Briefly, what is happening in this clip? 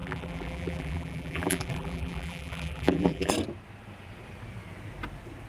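Ratchet wrench clicking in short, irregular runs, with metal clinks, as a spark plug socket works the spark plug loose in a portable generator's small engine.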